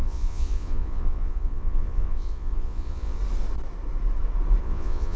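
Steady low rumble of road and wind noise inside a Tesla Model Y's cabin as the car drives up a steep road.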